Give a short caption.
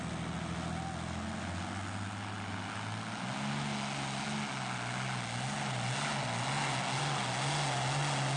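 Pulling tractor's engine running hard under load as it drags a weight-transfer sled.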